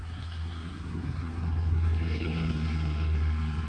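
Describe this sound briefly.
A hand sloshing through foamy degreaser in a plastic bucket, splashing in three bouts as stone slices are felt for and lifted out, with a few sharp clicks of slices knocking together. A steady low hum runs underneath.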